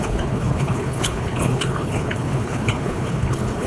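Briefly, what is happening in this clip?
Close-up chewing with small wet mouth clicks as watermelon is eaten, over a steady hiss of heavy rain pouring outside.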